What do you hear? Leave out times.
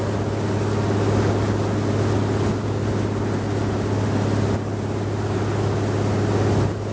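Wooden river boat's noisy engine running at a steady drone as the boat cruises, with wind noise on the microphone.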